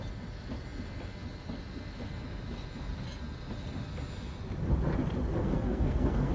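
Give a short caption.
Railroad cars rolling past close by on a trestle, wheels clicking over the rail joints.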